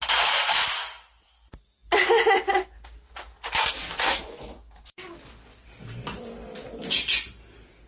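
Three loud, hissing bursts about a second long each in the first half, then near the end a cat starts yowling, one long wail that falls in pitch.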